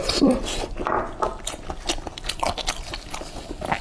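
Close-miked chewing of soft braised meat: wet smacking and small crackling clicks of a mouth eating, with a short hum about half a second in.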